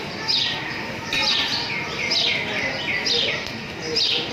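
A bird calling over and over outdoors: five short, high chirps that fall in pitch, about one a second, with a single sharp click about three-quarters of the way through.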